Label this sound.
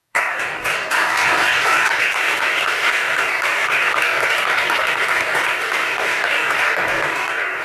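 applause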